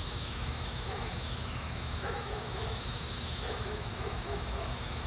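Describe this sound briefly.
A chorus of Brood X periodical cicadas.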